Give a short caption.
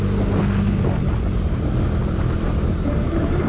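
Motorcycle engine running steadily while riding.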